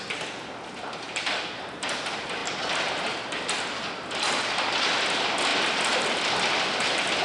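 Hail pattering on the building and its glass doors, heard from inside: a dense hiss of many sharp ticks. It grows louder and steadier about four seconds in.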